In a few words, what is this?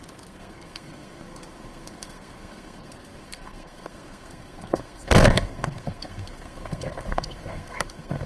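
speargun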